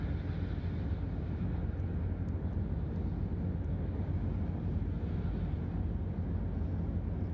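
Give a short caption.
Japan Coast Guard waterjet patrol vessel's diesel engines running steadily under heavy load as it pulls away from the quay, a deep drone mixed with the rushing of the waterjet discharge churning the water at the stern.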